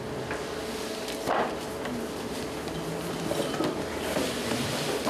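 A single sharp knock about one and a half seconds in, then faint rustling of paper sheets being handled, over a steady hum.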